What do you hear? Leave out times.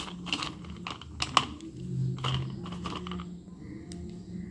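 Wet slate pencils clicking and clattering against one another and against a stainless-steel bowl as they are handled. The clicks come irregularly, several bunched together at a time.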